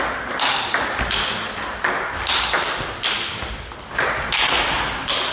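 Table tennis ball striking the rubber-faced bats and the table during a rally: a quick series of sharp clicks, several a second, each ringing out with the echo of a large sports hall.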